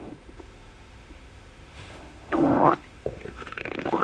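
A man's stomach gurgling in a few croak-like bouts, the loudest about two and a half seconds in, that he likens to frogs croaking in a swamp.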